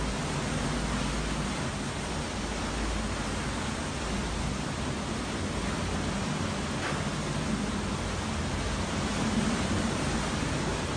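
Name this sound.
hurricane wind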